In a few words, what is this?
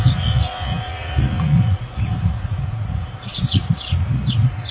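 bird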